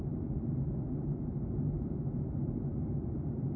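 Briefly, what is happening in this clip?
Steady cabin noise of a Boeing 737-800 flying at altitude, heard inside the cabin: an even, unchanging rumble of airflow and its CFM56-7B engines.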